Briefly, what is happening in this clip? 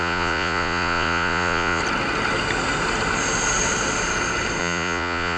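A scuba diver breathing through a regulator, heard underwater: a steady watery hiss.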